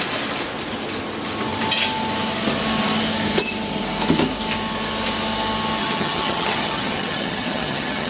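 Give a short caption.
Traction elevator running, with a steady machine hum in the car.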